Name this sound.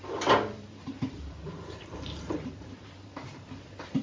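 spoon in glass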